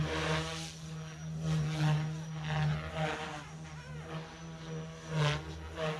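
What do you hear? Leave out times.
Goosky S2 mini RC helicopter flying: its brushless motors whine and the rotor blades buzz steadily, the pitch and loudness rising and falling repeatedly as the rotor speeds up and slows down in manoeuvres.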